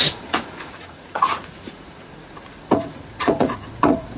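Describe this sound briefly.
Sharp metallic knocks and clinks of a four-jaw independent lathe chuck being handled and fitted onto a Myford ML7 lathe's spindle.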